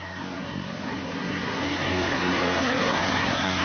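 ATV engine running under load at steady revs while pulling a weight-transfer sled through mud, growing steadily louder.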